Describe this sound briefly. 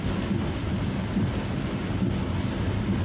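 Heavy rain on a moving vehicle's roof and windscreen, heard from inside the cab: a steady, dense hiss with a low rumble underneath.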